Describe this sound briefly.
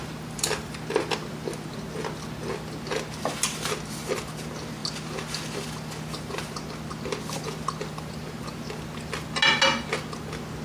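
A person chewing and crunching crisp bacon close to the microphone.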